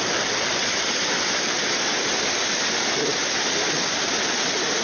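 Water gushing in a steady rush from the open outlet of a fish-transport tank on a pickup's bed, splashing into shallow river water as the rescued trout are released.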